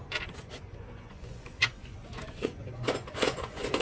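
About half a dozen scattered light clicks and knocks of things being handled, the sharpest a little under two seconds in, over a faint steady low hum.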